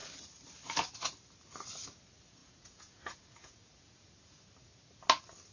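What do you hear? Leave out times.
A printed sheet of inkjet transparency film handled and folded in half by hand, giving faint, scattered crinkles and rustles.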